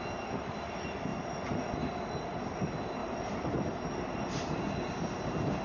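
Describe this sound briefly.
Diesel freight locomotives and autorack cars rolling past, a steady rumble of engines and wheels on rail with thin, steady high-pitched wheel squeal.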